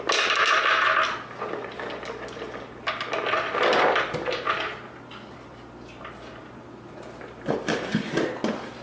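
Mixed nuts poured from a glass jar, rattling and clattering into the compartment of a wooden serving board in two short spells, then a run of light clicks as pieces are set in place by hand near the end.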